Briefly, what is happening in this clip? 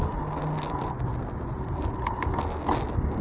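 Road and wind noise picked up by a handlebar-mounted camera on a moving bicycle, with frequent small rattles and knocks from the bars over the pavement.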